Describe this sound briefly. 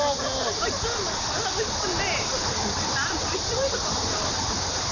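Several voices talking, overlapping one another, over a steady high hiss.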